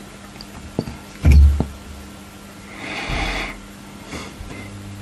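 A heavy brass pen is handled and shaken in the hand. About one and a half seconds in there is one sharp click with a dull low knock, with a couple of light ticks around it. After that come two soft breathy rustles, and a faint low hum begins near the end.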